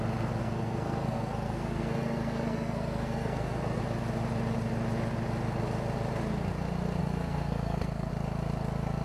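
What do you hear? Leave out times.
Riding lawn mower's 15.5 hp Briggs & Stratton engine running steadily.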